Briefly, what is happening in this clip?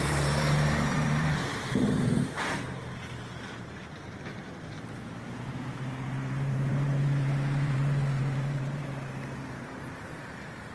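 Road traffic.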